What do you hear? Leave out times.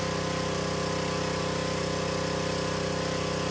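Pressure washer running steadily, its motor holding one even pitch the whole time.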